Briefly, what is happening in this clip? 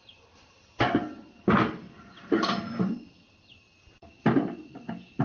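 Scattered knocks and clunks, about six in all.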